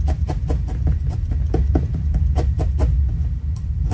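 Felting needle stabbing repeatedly into wool wrapped over a wire armature, a faint, quick, even tapping of about four to five pokes a second.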